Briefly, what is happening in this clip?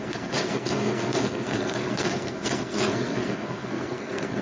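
Kitchen knife cutting through a head of cabbage onto a wooden cutting board.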